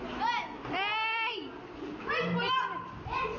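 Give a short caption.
A crowd of excited schoolchildren shouting and calling out, high voices overlapping in repeated bursts over general chatter.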